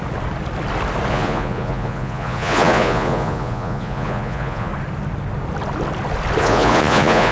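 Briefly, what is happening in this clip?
Small ocean waves breaking on a beach.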